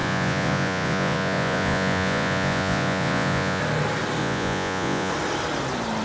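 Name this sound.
motorboat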